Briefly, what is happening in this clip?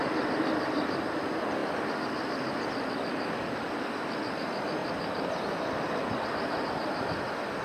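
Outdoor background hum with insects chirping.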